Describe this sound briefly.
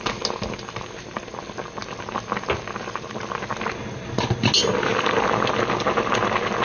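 Shrimp in coconut milk boiling in a wok, a steady bubbling simmer, with a few sharp knocks over it.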